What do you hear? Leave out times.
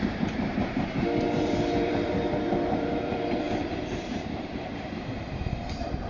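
SEPTA Silverliner IV electric commuter train sounding its multi-note horn as it passes.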